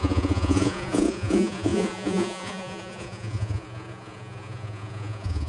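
1994 ATV engine running at idle, blipped up quickly four times about half a second in, then idling again and shut off, cutting out abruptly at the very end.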